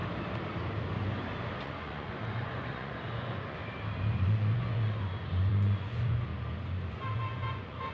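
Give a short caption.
Steady motor-vehicle and road-traffic noise, a low engine rumble that swells and fades.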